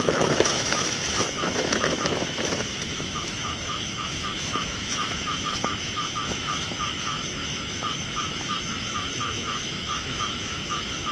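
Frogs croaking in a regular run of short calls, about three or four a second, over a steady high drone of night insects.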